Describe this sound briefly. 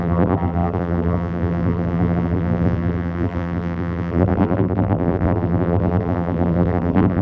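Wind buffeting the microphone on the open deck of a moving passenger ferry, over the ship's steady running noise and the rush of the sea.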